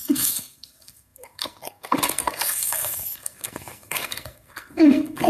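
Handling noise from a small wooden toy kitchen set and its miniature steel pots: a rustling, scraping stretch of about two seconds, then a single knock.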